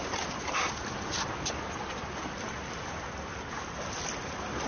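Steady wind across the microphone over water lapping on the bay shore, with a few brief rustles in the first two seconds.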